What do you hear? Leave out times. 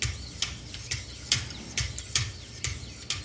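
Wicked Edge sharpening paddles with 1000-grit lapping film stroking alternately down both sides of a knife edge. Each stroke is a short light scrape with a click.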